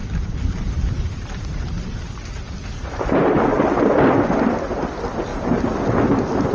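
Thunderstorm: steady rain with a low rumble, then a louder peal of thunder starting about three seconds in that fades over the next couple of seconds.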